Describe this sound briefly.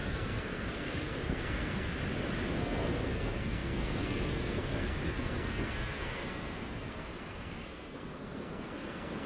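Ocean surf breaking and washing up a sandy beach, swelling and easing as waves come in, with wind buffeting the microphone as a low rumble underneath.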